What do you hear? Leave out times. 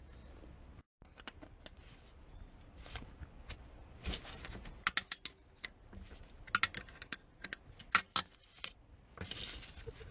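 Hand ratchet clicking in quick, even runs as it turns a bolt on the gearbox casing.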